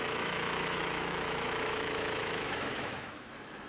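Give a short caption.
Go-kart engine running on the throttle, heard close up from a camera mounted on the kart.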